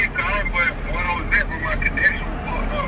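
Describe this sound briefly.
Speech: a voice talking throughout, over the low steady rumble of a car interior.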